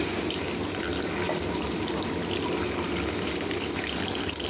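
Water pouring from a stainless steel jug onto sliced carrots and peppers in a metal pan, a steady trickle.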